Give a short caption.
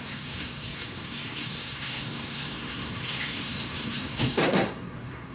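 Kitchen tap running into a sink as dishes are rinsed.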